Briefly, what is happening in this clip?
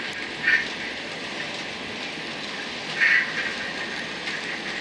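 Model train running on the layout track: a weathered Hornby OO-gauge Class 60 locomotive hauling a long rake of PCA cement tank wagons.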